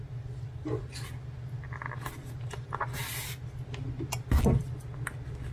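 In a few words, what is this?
yarn sewing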